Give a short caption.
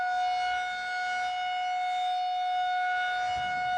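Federal Signal 2001-SRN electromechanical warning siren sounding a steady single tone at constant pitch. Its level swells and fades slightly as the rotating horn turns.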